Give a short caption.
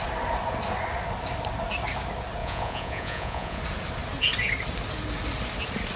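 Outdoor insect chirping, short pulses repeating in pairs throughout.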